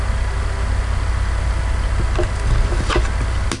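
Low steady hum with a few soft taps, then a sharper click near the end, as tarot cards are handled and one is laid on the table.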